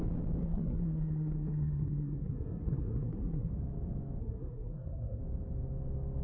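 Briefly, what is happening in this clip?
Suzuki GSX-R1000 inline-four racing engine running hard under heavy wind rush.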